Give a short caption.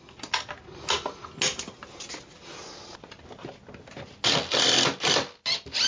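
Tools being handled.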